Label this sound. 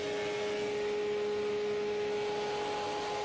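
spindle moulder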